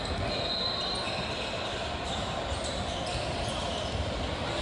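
Indoor basketball game noise: a steady din of crowd and players, with short high sneaker squeaks on the court scattered through it.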